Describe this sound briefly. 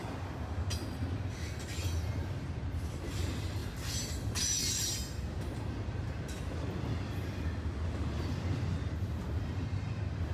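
A train rolling past with a steady low rumble.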